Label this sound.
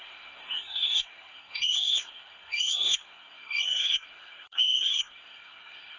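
bald eagle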